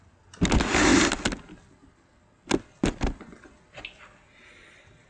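Handling noise close to the microphone: a loud burst of crackling for about a second, then three sharp knocks in quick succession and a softer one, with a faint rustle after.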